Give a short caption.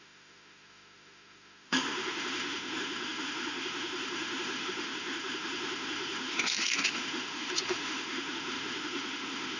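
Wainlux K10 5 W laser engraver running through an engraving job.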